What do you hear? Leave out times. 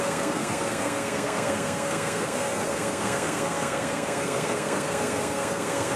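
Air-O-Fan air-blast sprayer's tractor-PTO-driven fan blowing air out through a berm blower attachment.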